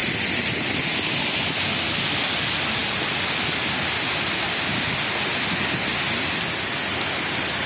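Chitrakot Falls on the Indravati River, a steady loud rush of falling water with no breaks.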